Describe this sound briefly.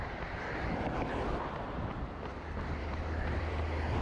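Road traffic: a motor vehicle passing close by.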